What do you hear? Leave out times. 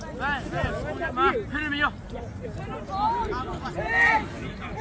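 Scattered shouts and calls from youth rugby players and touchline spectators across an open pitch.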